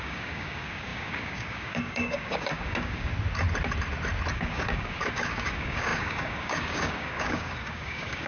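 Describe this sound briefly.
Small folding canister gas stove being screwed onto its gas cartridge and its metal pot supports flipped out.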